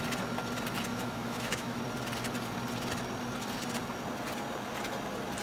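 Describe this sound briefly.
Steady low mechanical hum, like a running motor or machine.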